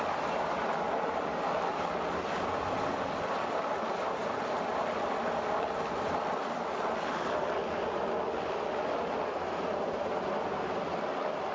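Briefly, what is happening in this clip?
Helicopter rotor and engine noise: a loud, steady roar that does not change.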